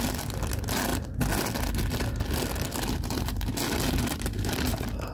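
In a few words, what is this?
plastic bag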